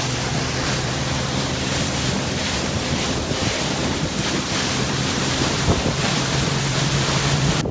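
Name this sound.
outboard motor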